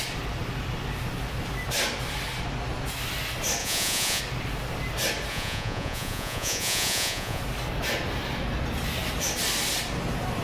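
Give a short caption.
Irregular blasts of hissing air from an old stationary diesel engine's air piping and valves as it is readied for starting.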